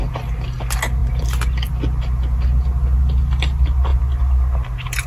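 A person chewing a mouthful of fried catfish and shrimp po' boy, with small wet clicks and crunches, over a steady low hum that stops about four and a half seconds in.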